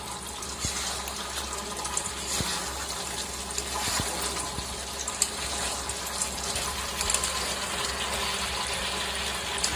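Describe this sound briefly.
Chicken and potato curry sizzling and bubbling in a kadai, with the meat's own juices in the masala, as it is stirred with a spatula: a steady hiss with small pops and scrapes.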